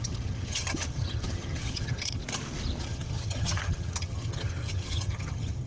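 Metal hoe blade scraping and chopping through muddy garden soil in short, irregular strokes, with a duller thump about three and a half seconds in.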